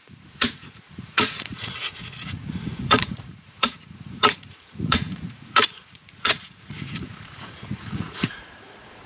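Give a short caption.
Wood being chopped with a blade.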